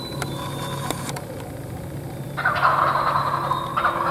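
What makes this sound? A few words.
wild turkey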